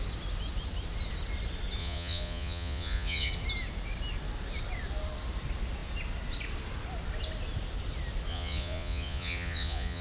Pan van Persijn, Katwijk, Nederland - Pan van Persijn
Binaural recording. A lot of different birds (like the Cuckoo), planes, children playing, the almost white noise of leaves in the wind.
Zoom H2 recorder with SP-TFB-2 binaural microphones.
19 May, 15:30